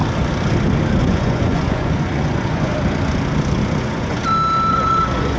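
Diesel engine of a telehandler at work, joined about two-thirds through by its reversing alarm: two long, steady beeps about a second apart.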